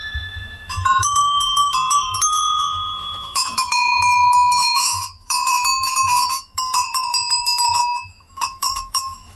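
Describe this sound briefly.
A row of cone-shaped brass sheep bells on their collar straps, jostled by hand so they clang against one another.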